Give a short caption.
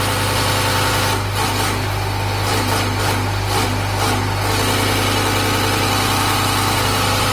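Diesel injection-pump test bench running steadily, its motor driving an inline Bosch-type injection pump while the test nozzles spray fuel into the measuring glasses, as the pump's delivery is being calibrated.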